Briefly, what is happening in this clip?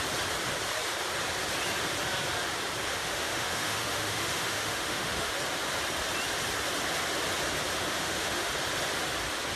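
Steady rush of fast river rapids: whitewater pouring over a standing wave.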